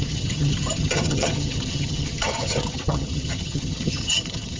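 Sheet-metal stovepipe sections and a small camp wood stove being handled and fitted together: scattered light clinks, scrapes and knocks, a few of them ringing briefly.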